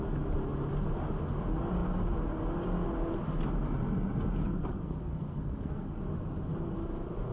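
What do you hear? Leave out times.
Mini Cooper engine heard from inside the cabin, pulling hard and easing off in turn, its pitch climbing and dropping several times over a steady rumble of road and tyre noise.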